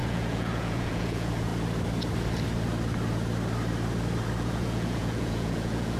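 Steady low machine hum of several constant low tones over a light hiss, with two faint short high chirps a little after one and a half seconds in.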